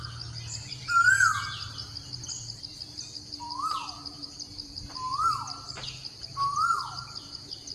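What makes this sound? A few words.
bird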